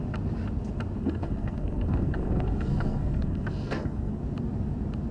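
Car rumbling slowly at low speed, heard from inside the cabin, with a turn signal ticking about three times a second as the car turns in; the ticking stops about four and a half seconds in.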